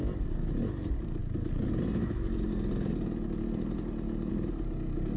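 Dirt bike engine running at a steady throttle while being ridden, its pitch wavering only slightly.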